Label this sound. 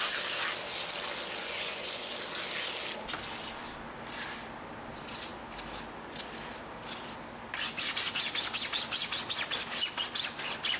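foam sprayer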